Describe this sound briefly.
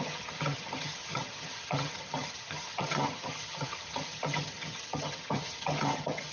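Sliced carrots going into a hot pan of frying onions and garlic.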